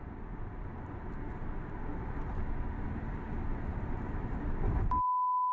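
Steady road and engine rumble inside a moving car. About four and a half seconds in it cuts abruptly to a steady, high-pitched test-tone beep of the kind that accompanies TV colour bars.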